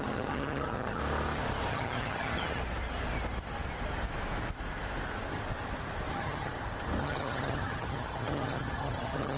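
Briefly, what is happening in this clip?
Yamaha XTZ 250 Ténéré's single-cylinder four-stroke engine running under way, heard from the rider's own bike, rising and falling with the throttle, with steady low rumble from air rushing past the microphone.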